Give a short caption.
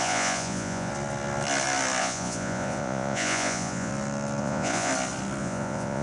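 Drum wood chipper running under load as pine branches are fed in.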